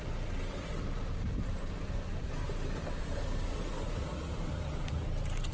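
Car engine running slowly with a steady low rumble as the car creeps forward, with a low thump about a second in. Near the end comes a quick run of sharp pops and crackles as the tyre rolls over silicone pop-it fidget toys on asphalt.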